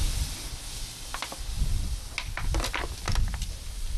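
Raw brisket searing on a charcoal kettle grill grate: a steady sizzle with scattered sharp crackles of fat popping, over a low rumble.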